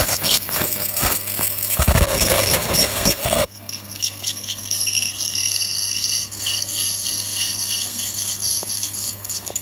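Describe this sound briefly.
Ultrasonic dental scaler working on a dog's teeth, giving a steady high-pitched whine over a low hum.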